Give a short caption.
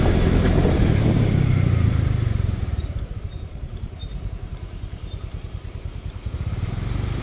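Motorcycle engine running as the bike rides along a lane.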